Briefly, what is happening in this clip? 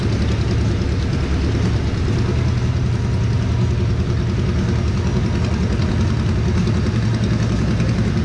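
Touring motorcycle's engine running steadily at low speed in slow traffic, heard from on the bike.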